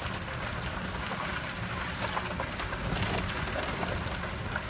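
Steady low rumble of wind and handling noise on a handheld phone's microphone, with scattered light clicks and crackles.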